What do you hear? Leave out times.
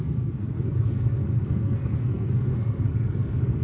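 Steady low rumble of a jet airliner's cabin in flight, engine and airflow noise heard from a window seat during the descent.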